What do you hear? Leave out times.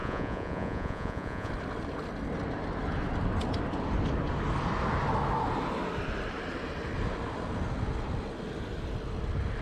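Wind buffeting an action camera's microphone on a moving bicycle: a steady, uneven low rumble that swells and eases.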